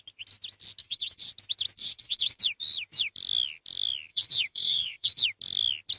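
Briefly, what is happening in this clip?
Eurasian skylark singing: a long, unbroken stream of quick, high chirps, trills and slurred warbling notes.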